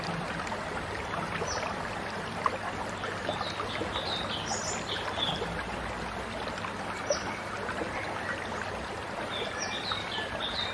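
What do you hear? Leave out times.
Steady running stream water.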